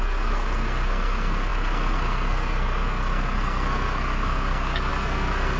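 Truck engine running steadily, driving the truck-mounted hydraulic crane, with a constant low hum and a steady hiss over it.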